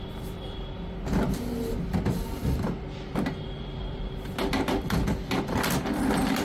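Canon G-series ink-tank inkjet printer running as it prints the back side of a PVC softcard. Short motor whirs begin about a second in, followed by a run of clicks and knocks that is loudest near the end.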